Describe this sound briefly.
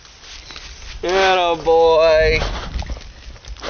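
A dog's paws running over grass and gravel, heard close up.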